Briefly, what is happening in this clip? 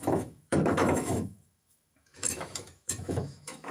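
Pencil scraping along the wooden side of a boat's centerboard case while scribing a cut line, with intermittent rubbing and a few short wooden knocks.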